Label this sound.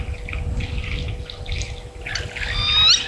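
bird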